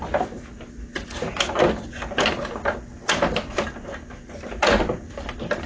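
Hard plastic parts of a 1984 Kenner Imperial Shuttle toy clicking and knocking against each other as the fuselage pieces are pressed and fitted together. It is a series of irregular light clicks, the loudest about five seconds in.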